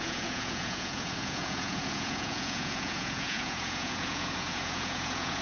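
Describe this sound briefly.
Zetor tractor diesel engine running steadily under load while pulling a rear-mounted rotary mower through grass.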